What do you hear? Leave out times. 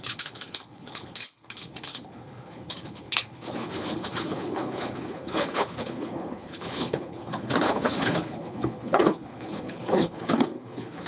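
Irregular clattering and knocking as loose gear is handled and set down: metal fittings, plastic and cardboard boxes, with rustling between the knocks.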